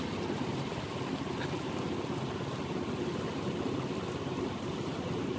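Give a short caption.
A small boat under way.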